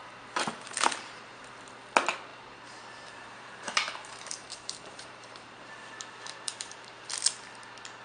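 Small phone accessories and their packaging being handled: a dozen or so short clicks and rustles as cable, strap and plastic are lifted and set down, the loudest about a second and two seconds in.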